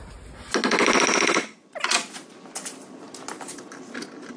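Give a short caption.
Ball-peen hammer tapping a seal into the centre bore of a John Deere 8000-series MFWD clutch housing.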